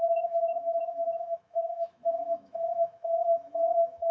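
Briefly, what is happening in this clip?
Audio feedback howl from two laptops joined to the same Microsoft Teams call.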